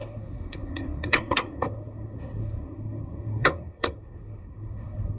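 Sharp metallic clicks and clinks of a torque wrench with a crowfoot head working on high-pressure fuel line nuts: a quick cluster in the first couple of seconds, then two more a little before and after 4 s.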